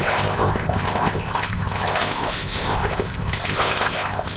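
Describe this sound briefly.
Water sloshing and splashing in irregular strokes, with reeds rustling, as a hunter moves through shallow marsh water to retrieve a shot duck.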